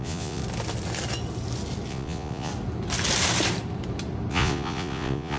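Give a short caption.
Paper towel being handled and torn.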